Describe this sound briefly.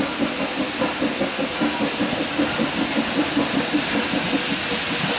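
Industrial saddle-tank steam locomotive approaching.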